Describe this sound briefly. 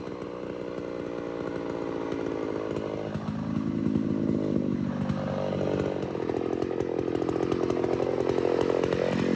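Homelite Super XL-925 82cc chainsaw, its governor blocked off, running at full throttle while cutting through a large log. The engine note holds steady with slight wavers.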